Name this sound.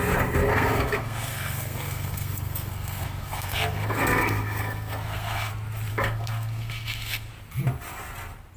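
motor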